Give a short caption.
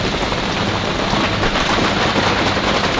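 Steady rain falling on a surface, an even hiss with a few louder taps.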